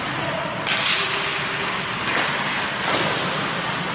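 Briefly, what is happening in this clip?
Ice hockey practice in an indoor rink.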